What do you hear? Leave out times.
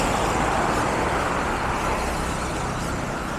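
Road traffic on a city street: cars and motorcycles passing, a steady rush of engine and tyre noise.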